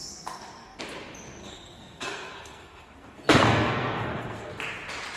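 Real tennis rally in an echoing indoor court: a series of sharp knocks from racket strikes and the heavy ball hitting the floor and walls. The loudest, hardest knock comes about three and a half seconds in and rings on in the hall.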